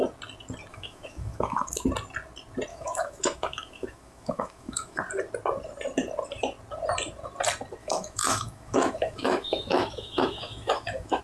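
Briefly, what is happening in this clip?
A person chewing and smacking close to the microphone while eating paratha and curry by hand: many short, wet clicks at an irregular pace.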